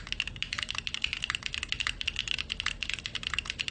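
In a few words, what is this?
mechanical keyboard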